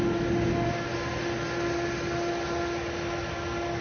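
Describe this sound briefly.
Corn grain dryer running: a loud, steady rush of fan air with a constant hum.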